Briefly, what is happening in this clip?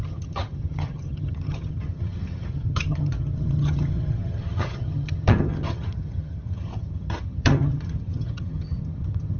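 Hands working the plastic control board and wiring of a washing machine: rustling and scraping with scattered sharp clicks as wire connectors are pushed onto the circuit board, over a low steady hum.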